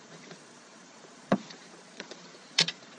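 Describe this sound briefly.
Scattered knocks and clatters as a landing net and paddle are handled against a plastic kayak hull.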